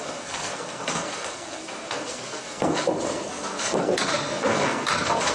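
Candlepin bowling: a series of sharp knocks and clacks of balls and pins over the steady background noise of the alley, starting about two and a half seconds in.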